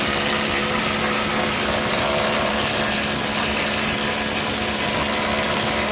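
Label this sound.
needle scaler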